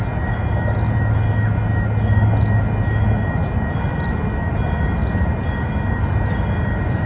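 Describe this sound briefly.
Diesel locomotive of a passenger train approaching slowly, its engine making a steady low hum that shifts in pitch a couple of times, with a faint steady high whine above it.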